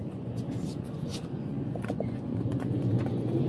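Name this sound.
scroll saw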